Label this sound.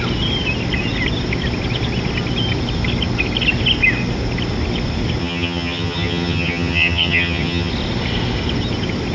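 bird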